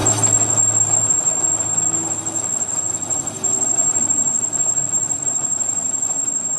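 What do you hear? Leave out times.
Metal lathe turning a steel truck wheel rim.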